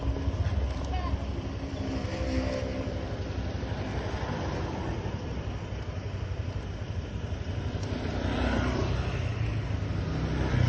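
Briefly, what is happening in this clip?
Motor scooter traffic: a steady low rumble of small scooter engines running close by.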